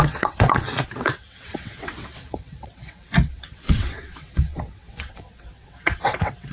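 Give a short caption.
Plastic toy figures and a cardboard box being handled.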